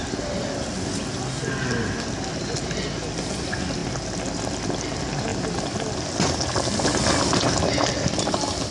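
Mustard-and-poppy-seed fish gravy bubbling faintly at a boil in a pan. About two-thirds of the way in, a spatula starts moving through it, with light scrapes and ticks against the pan.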